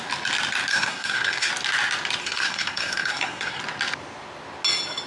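Metal spoon stirring inside an enamelware cup, with fast clinking and scraping for about four seconds. Near the end comes a single ringing clink of metal on enamel.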